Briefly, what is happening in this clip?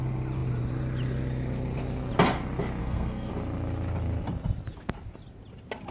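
A motor runs with a steady low hum.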